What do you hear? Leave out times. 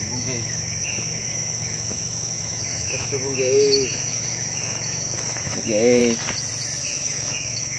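Steady high-pitched insect chorus, with a faster pulsing chirp running underneath it.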